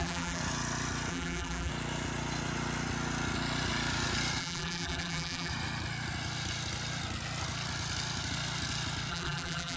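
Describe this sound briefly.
Small engine of a Wolf ride-on lawn mower go-kart running steadily under way, slowly fading as it drives off.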